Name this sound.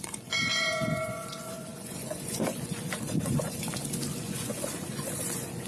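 fishing net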